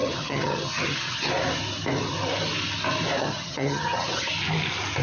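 Raw chicken pieces and sliced onions sizzling in oil in a nonstick wok, stirred with a wooden spatula that knocks and scrapes against the pan about once a second.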